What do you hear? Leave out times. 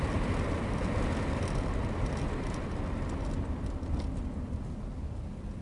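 Steady road and engine noise inside a moving car at about 40 mph.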